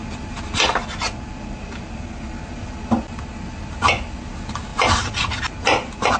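Kitchen knife cutting eggplant on a cutting board: about eight sharp, irregularly spaced strokes as the blade goes through the skin and knocks on the board.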